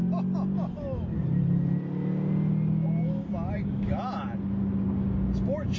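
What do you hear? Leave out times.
Turbocharged Subaru Legacy GT's 2.5-litre flat-four accelerating hard in Sport Sharp mode, heard from inside the cabin.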